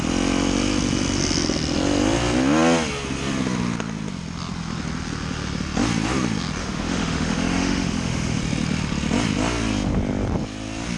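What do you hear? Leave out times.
Dirt bike engine revving up and falling back again and again as it is ridden hard around a motocross track, heard close from a helmet-mounted camera.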